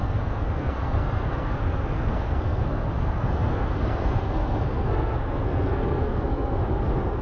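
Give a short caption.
A car driving along a paved road: a steady low road and engine rumble.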